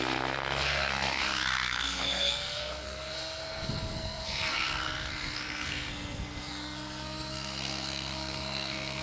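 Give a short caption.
Radio-controlled helicopter in flight: a steady rotor and drive whine with a sweeping, phasing swish as it moves about.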